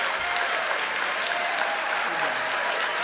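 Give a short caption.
Large audience applauding, with some cheers and calls over the clapping.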